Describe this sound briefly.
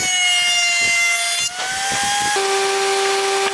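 Electric power tool whining at high speed while square wooden stock is milled into round dowels; the pitch dips and recovers as the wood is pushed through.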